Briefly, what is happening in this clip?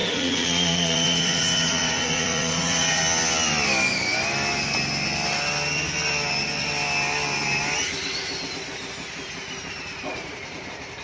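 A handheld electric power tool of the grinder or sander kind runs with a high whine, its pitch sagging as it bites into the work.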